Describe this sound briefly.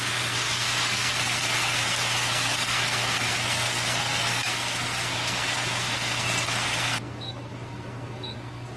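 Bacon and spaghetti sizzling in a frying pan as they are tossed with metal tongs, with scattered clicks of the tongs against the pan over a steady low hum.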